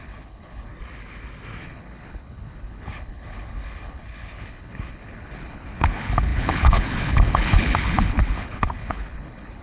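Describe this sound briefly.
Horse's hoofbeats thudding on turf in a regular rhythm, with wind on the microphone.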